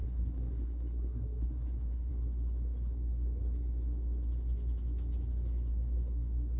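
A steady low hum with a few faint, light ticks.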